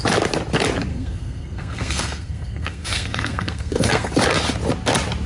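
Vacuum-sealed plastic bags of fish crinkling and rustling as hands lay them into a styrofoam box and press them down, with irregular sharp crackles of the plastic.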